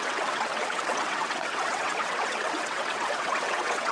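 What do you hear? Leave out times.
Steady rush of running water, like a brook.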